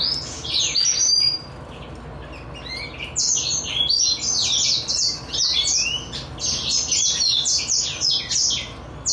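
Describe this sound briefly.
Brimstone canary × greenfinch hybrid singing.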